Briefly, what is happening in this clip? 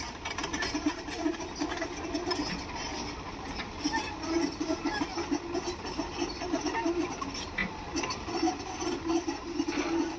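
Diesel engines of tracked excavators running steadily with a fluttering rumble, while a mini excavator crawls forward on its tracks, with a few knocks.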